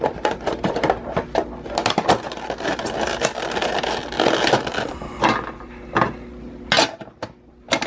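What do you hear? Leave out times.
Hands handling metal Pokémon card tins and packs on a table: tin lids knocking and scraping, packaging rustling, and a few sharp knocks.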